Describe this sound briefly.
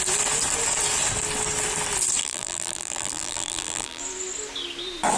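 Hot oil sizzling and crackling as pieces of lasia spinosa mixture deep-fry in a metal pan.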